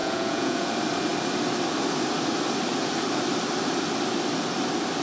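ChallengAir Double K 560 dog dryer's blower running steadily: a strong rush of air with a steady motor whine, its pitch levelling off in the first second as the fan reaches full speed. The dryer is running properly with its new timer switch.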